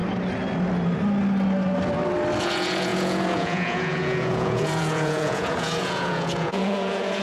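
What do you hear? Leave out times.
Several endurance race cars' engines running hard, their pitch stepping up and down over and over with gear changes as they accelerate and slow.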